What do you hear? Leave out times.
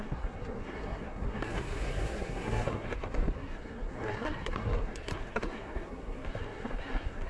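Mountain bike riding over dirt singletrack: wind rushing on the microphone and tyres rolling on the trail.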